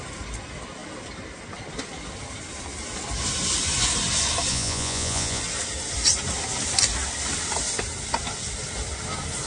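Steady low rumble with a few sharp clicks of a knife and tongs on a cutting board; about three seconds in, a loud hiss from the flame-grilling steak sets in and holds.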